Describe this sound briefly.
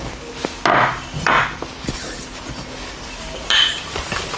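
Small bowls and pots clattering and clinking as they are picked up and set down on a wooden counter: a handful of sharp knocks.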